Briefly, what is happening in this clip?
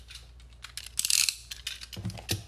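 A snap-off utility knife clicking and scraping as it slits the seal on a small cardboard box.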